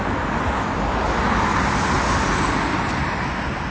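Road traffic noise: a car passing close by, its noise swelling about one and a half seconds in and then fading.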